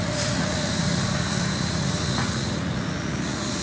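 Steady low rumble of outdoor background noise, with a faint click about two and a half seconds in.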